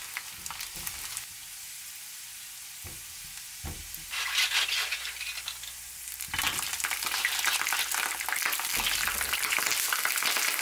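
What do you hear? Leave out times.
Food sizzling as it fries in a hot pan, with scattered clicks and scrapes of stirring.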